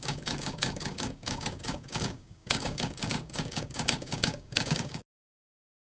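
Typewriter keys clacking in a quick, uneven run of strokes, with a short pause about halfway through. The typing cuts off a little after five seconds in.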